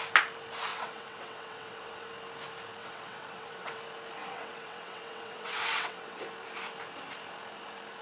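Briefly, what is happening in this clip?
Steady electrical hum with a faint high whine, broken by a few light knocks and a short scrape of a plastic bowl being handled on a stone countertop.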